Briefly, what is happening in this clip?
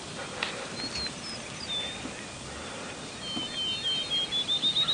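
Distant wild turkey gobbler gobbling several times.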